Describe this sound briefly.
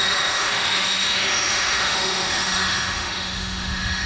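Large remote-control scale Hughes MD 500D helicopter flying low: a steady whine from its drive and rotors, with the pitch sweeping and the level swelling and fading as it passes back and forth.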